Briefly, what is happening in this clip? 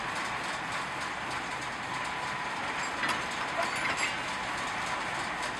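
Train on the move at slow speed, rolling stock running on the rails with a diesel locomotive engine running steadily.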